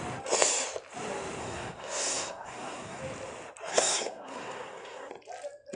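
Four loud, breathy rushes close to the microphone, a second or two apart, over a quieter continuous rustle of fingers mixing rice and kidney-bean curry on a plate.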